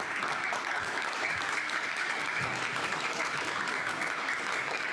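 Spectators applauding after a point is won in a table tennis match, with sustained, steady clapping that breaks out suddenly as the rally ends.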